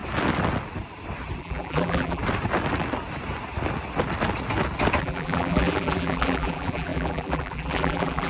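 Wind buffeting a phone microphone held out of the window of a moving passenger train, over the train's running noise on the rails.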